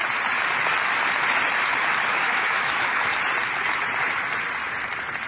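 Large conference audience applauding, a steady clapping that fades away near the end.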